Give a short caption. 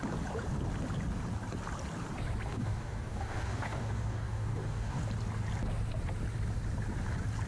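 Water washing along the hull of a pedal-driven fishing kayak under way, with scattered light ticks.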